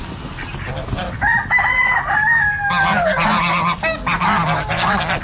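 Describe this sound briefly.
A flock of domestic geese and ducks calling.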